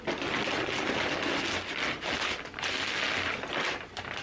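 Plastic poly mailer crinkling and packing paper rustling, in an irregular run of crackles, as a parcel's contents are pulled out of the bag.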